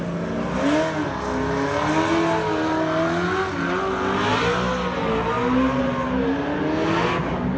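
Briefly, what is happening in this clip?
Off-road race truck spinning donuts on pavement: the engine revs up and down over and over while the tyres squeal and skid.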